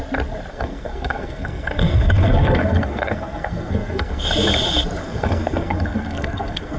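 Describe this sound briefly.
Scuba diver breathing through a regulator underwater.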